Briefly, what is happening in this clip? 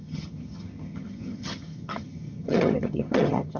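A hinged plastic case being handled on a metal shelf.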